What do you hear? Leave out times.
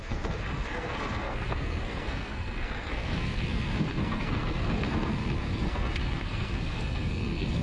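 Wind buffeting the microphone over the steady rumble of an e-mountain bike's tyres rolling on a dirt trail, with small knocks and rattles from the bike as it rides over the ground.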